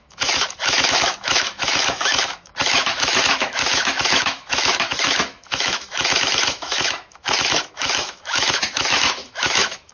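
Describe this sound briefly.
Gel Blaster Starfire XL electric gel blaster firing full-auto at its full-power setting.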